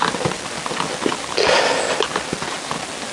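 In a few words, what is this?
ratchet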